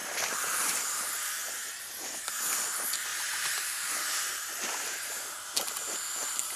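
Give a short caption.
Robot vacuum cleaner running across a wooden floor: a steady whir from its fan and spinning side brush, with scattered small clicks.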